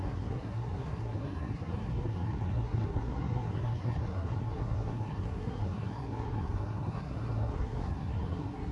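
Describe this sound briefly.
Steady low rumble of road and tyre noise heard from inside a car's cabin while driving along a highway, holding an even level throughout.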